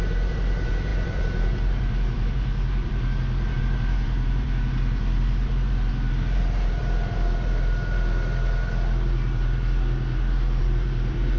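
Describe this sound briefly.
Tractor engine running steadily, heard from inside the cab, while it drives the trailing silage wagon's unloading floor conveyor through the PTO shaft; a steady high whine sits over the low engine drone.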